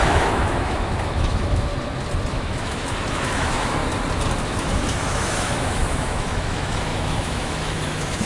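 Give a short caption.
Street ambience heard from a moving bicycle: steady wind and road rumble on the camera microphone.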